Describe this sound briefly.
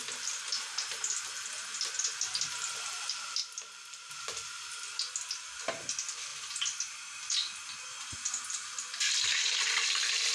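Chopped onion frying in hot oil in a pot.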